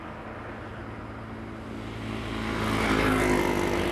富源村, Taitung County - Birds and Traffic Sound
Birds singing, Traffic Sound, Small village, In the side of the road
Zoom H2n MS+XY
Taitung County, Taiwan, 8 September